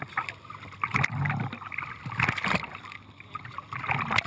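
Water sloshing and splashing irregularly around a camera at the waterline, as a scuba diver moves in the water beside a boat's hull.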